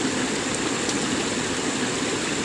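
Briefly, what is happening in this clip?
Steady rush of a forest stream flowing.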